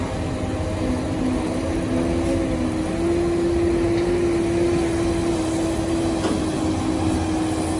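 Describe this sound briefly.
Diesel engines of a hydraulic excavator and dump trucks running steadily under work.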